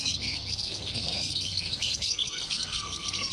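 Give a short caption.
Dense chorus of many caged birds chirping and twittering at once, with louder single calls standing out now and then over a faint low hum.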